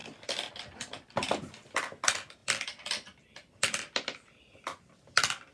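Hard plastic pieces of a Hungry Hippos game clacking and rattling: irregular sharp clicks, a few a second.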